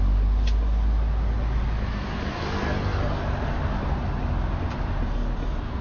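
Articulated lorry's diesel engine running under load as it drives, heard inside the cab: a steady low rumble that eases slightly about one and a half seconds in, with a single sharp click under half a second in.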